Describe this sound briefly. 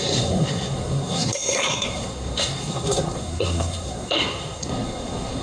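Small brown glass bottle turned against a red-hot wire and split in two along the heated line: a string of sharp glass clinks and ticks.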